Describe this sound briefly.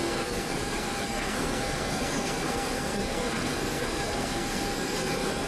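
Steady background hiss with a thin, steady whine running through it, and a few faint clicks.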